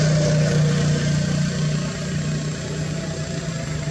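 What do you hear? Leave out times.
Motor vehicle traffic on a nearby road.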